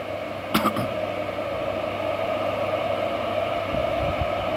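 Steady roar of a large stadium crowd, heard through a TV speaker, with one brief sharp sound about a second in.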